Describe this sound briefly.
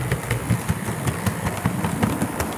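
HO scale model train running on its track.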